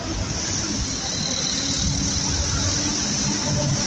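Road traffic: a car passing and the low, steady engine rumble of a Wright Eclipse Gemini double-decker bus approaching, growing slightly louder.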